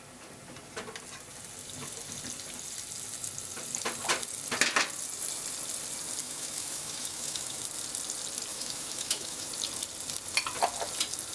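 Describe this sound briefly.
Bread crusts frying in butter and sugar in a nonstick frying pan.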